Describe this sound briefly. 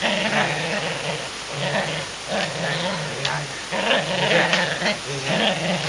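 Shetland sheepdog play-growling while tugging on a toy, a run of short growls one after another.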